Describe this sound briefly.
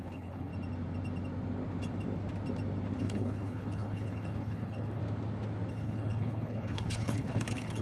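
Steady drone of an HGV's diesel engine and road noise, heard inside the cab while the lorry cruises, with a few short clicks or rattles.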